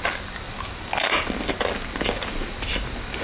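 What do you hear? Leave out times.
A person chewing a mouthful of food, with small wet mouth clicks throughout.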